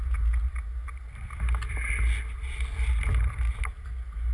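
Low, steady wind and handling rumble on a bike-mounted action camera rolling slowly among other riders, with scattered clicks and knocks.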